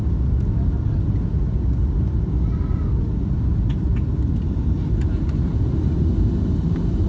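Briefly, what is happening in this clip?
Airliner cabin noise during landing: a steady low rumble of engines and airflow.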